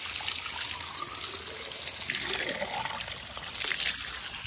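Water pouring steadily from a natural spring fountain's spout and splashing below, briefly louder about four seconds in.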